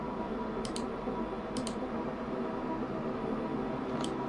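Computer mouse buttons clicking a few times, sharp and separate, with two of the clicks in a quick pair, over a quiet steady background hum.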